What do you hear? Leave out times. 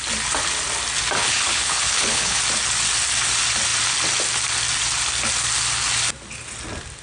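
Diced carrots and potatoes sizzling in hot oil in a frying pan, stirred with a wooden spatula that clicks and scrapes against the pan.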